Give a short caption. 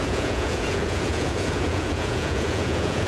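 Mixed freight train of covered hoppers, boxcars and tank cars rolling past close by, its steel wheels clicking over the rail joints.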